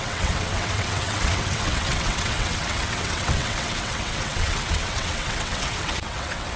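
Spicy webfoot-octopus (jjukkumi) sauce sizzling and bubbling steadily in hot pans, with a wooden spoon stirring through it now and then. The watery juices released by the octopus are boiling down into the sauce.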